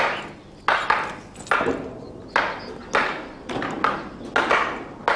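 Wooden practice swords clacking against each other in sword drill: about eight sharp strikes at uneven spacing, each ringing out briefly.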